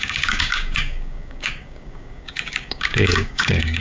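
Typing on a computer keyboard: a quick run of key clicks, a lull of about a second with a single press, then another run of typing.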